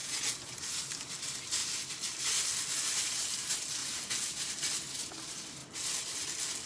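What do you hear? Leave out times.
Long-haired Chihuahua moving around in a wire crate: paws scrabbling and rustling, with scattered clicks and knocks.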